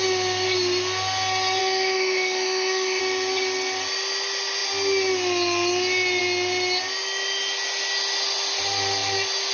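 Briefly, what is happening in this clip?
Corded Dremel rotary tool running with a steady high whine as its bit carves into a wooden post. The pitch sags briefly several times as the bit is pressed into the wood and the motor is loaded.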